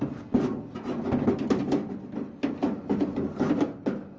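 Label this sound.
car window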